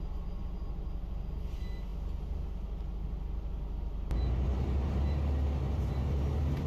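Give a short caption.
Scania bus diesel engine heard from inside the cabin, running steadily and fairly quietly.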